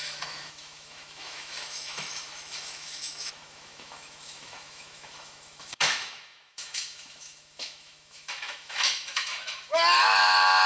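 Light clicks and metallic rattles from a bank of metal apartment mailboxes, then near the end a loud, steady squeak about a second long as a mailbox door is swung open.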